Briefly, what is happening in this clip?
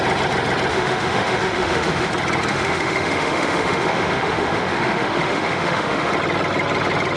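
Tractor engine running steadily.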